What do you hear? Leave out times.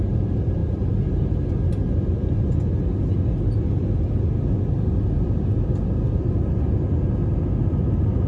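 Steady cabin noise of an Airbus A320-family airliner in its climb after take-off: a loud, even low rumble of the engines and rushing air.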